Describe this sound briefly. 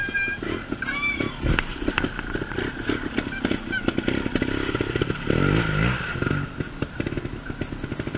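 Trials motorcycle engines blipping and revving unevenly as the bikes pick their way down a muddy bank.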